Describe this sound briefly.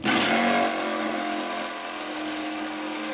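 Corded reciprocating saw with a much-used demolition blade sawing through the sheet-steel wall of a drum.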